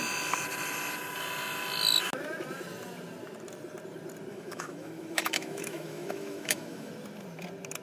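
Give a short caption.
Proxxon mini lathe running, with a steady motor whine.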